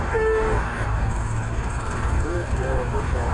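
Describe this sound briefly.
A steady low rumble of outdoor background noise throughout, with a few short, soft voice sounds now and then.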